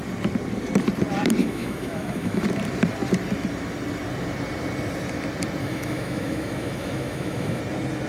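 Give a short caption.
Steady low hum of commercial laundry dryers running.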